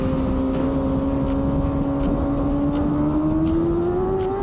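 Racing superbike engine heard from an onboard camera, pulling in one gear with its pitch rising steadily as the bike accelerates.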